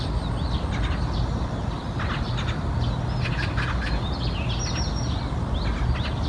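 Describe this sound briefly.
Dawn chorus of small birds: scattered chirps and short runs of rapid, high repeated notes, faint, over a steady low background rumble.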